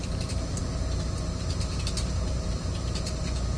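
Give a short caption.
Steady low background hum with a few faint clicks.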